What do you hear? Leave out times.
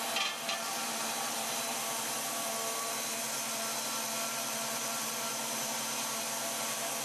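Two-stage plastic recycling machine running steadily, a constant mechanical hum and hiss with several steady tones in it. A few brief clicks or knocks stand out.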